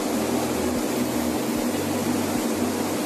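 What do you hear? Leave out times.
Passenger bus driving fast along a highway at night: loud, steady road and engine noise, with a horn sounding.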